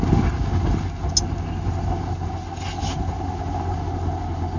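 A vehicle's engine runs steadily, heard as a low, even rumble from inside the vehicle.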